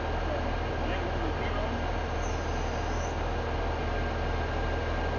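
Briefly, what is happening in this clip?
Mobile crane truck's diesel engine running steadily with a low, even hum, faint voices underneath.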